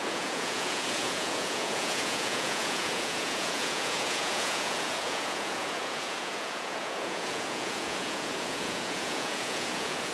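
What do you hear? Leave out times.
Ocean surf washing over a rock ledge: a steady rushing of water that swells louder and eases off in slow surges.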